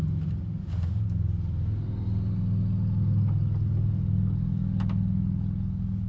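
Vehicle engine idling with a low, steady rumble, with a couple of faint clicks over it.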